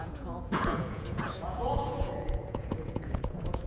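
Indistinct voices of several people talking in a large hall, with a few sharp knocks, the loudest near the end.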